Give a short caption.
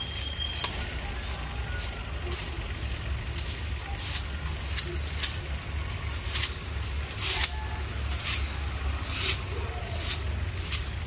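Insects droning steadily on one high, unbroken pitch, with short swishes at irregular intervals as a wooden-handled broom or stick is worked over a stone grave slab.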